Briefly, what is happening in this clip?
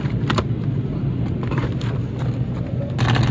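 Supermarket ambience with a steady low hum, likely from the refrigerated cases, and several sharp crinkles and taps as plastic-wrapped meat packages are handled.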